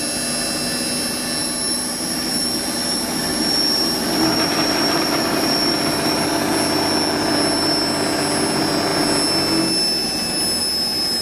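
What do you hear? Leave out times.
Old Hodson and Gault DC generator test rig running: the belt-driven generator and the small universal motor it powers make a steady high-pitched machine whine.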